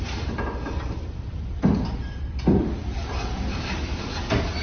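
Automatic sliding entrance door moving on its track, with a low steady hum and a few soft clunks about two, three and four and a half seconds in.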